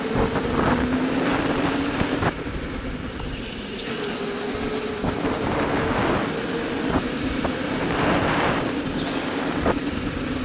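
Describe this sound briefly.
Electric go-kart motor whining as the kart laps the track, its pitch rising and falling with speed through the corners. A rushing noise swells and fades several times over it.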